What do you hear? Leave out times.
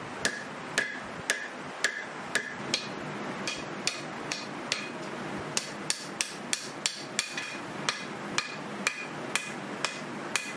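Hand hammer striking red-hot W2 carbon steel on a steel anvil, forging a chef knife blade.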